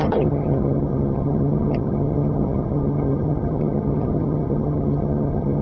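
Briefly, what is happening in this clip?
Excavator's diesel engine idling steadily, heard from inside the cab, with several knocks and clunks of the operator moving about the cab.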